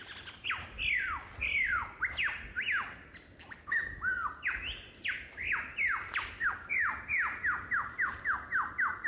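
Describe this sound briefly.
Superb lyrebird singing.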